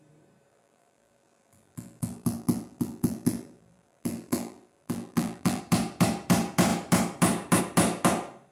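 A wooden-handled hammer striking rapidly up into a wooden ceiling joist, about five blows a second. It starts about one and a half seconds in, pauses briefly twice, then runs in a longer burst that stops about a second before the end.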